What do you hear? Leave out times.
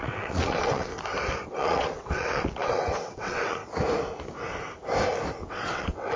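A hiker breathing hard and rhythmically while walking.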